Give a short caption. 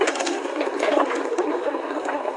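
JCB 3DX backhoe loader at work digging earth: its diesel engine runs steadily under hydraulic load, with a few sharp knocks from the digging. The sound is thin, with no deep bass.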